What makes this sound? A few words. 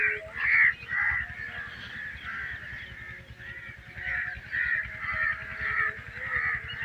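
crow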